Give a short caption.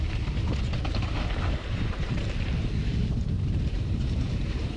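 Heavy wind buffeting on the microphone of a camera riding along on a mountain bike, a continuous low rumble with scattered knocks and rattles from the bike going over the trail.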